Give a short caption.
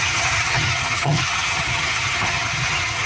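Stingray pieces in green chilli paste sizzling steadily in a hot wok as a wooden spatula stirs them. A handful of sharp taps and scrapes of the spatula against the pan stand out.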